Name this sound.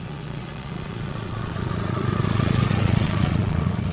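vehicle engine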